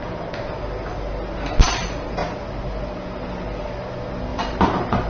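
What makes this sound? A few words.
perspex sheet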